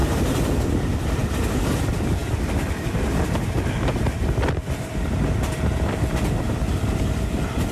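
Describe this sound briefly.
Passenger train running at speed, heard from beside the carriage: a steady rumble of wheels on the rails mixed with wind rushing over the microphone.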